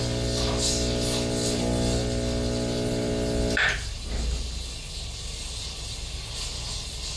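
Rancilio Silvia Pro espresso machine's vibratory pump humming steadily, then cut off about three and a half seconds in with a sharp click and short hiss as the brew is switched off. A fainter hiss follows.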